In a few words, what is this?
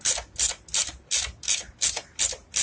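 ratchet wrench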